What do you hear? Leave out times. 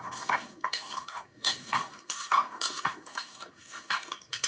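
Kitchen utensil clatter as food is tipped from a plate into a pot with a wooden spatula and spices are spooned in with a metal spoon.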